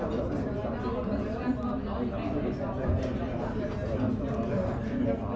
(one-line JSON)
{"title": "Stephansdom, Wien, Austria - Alt Wien", "date": "2017-01-22 19:05:00", "latitude": "48.21", "longitude": "16.38", "altitude": "186", "timezone": "GMT+1"}